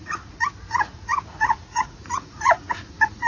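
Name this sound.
puppy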